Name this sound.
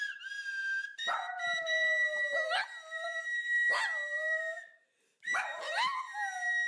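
dog howl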